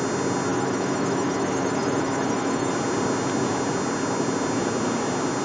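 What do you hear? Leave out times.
Steady road and engine noise of a car cruising on a highway, heard from inside the cabin as an even hiss with a faint buzz.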